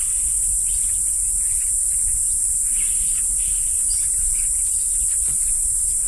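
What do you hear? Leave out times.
Steady, high-pitched insect chorus droning without a break, with scattered short clicks and ticks throughout.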